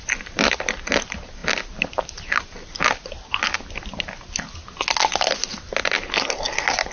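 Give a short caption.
Close-miked biting and chewing of a crisp pink chocolate-coated ice cream bar: sharp crunches and crackles of the coating throughout.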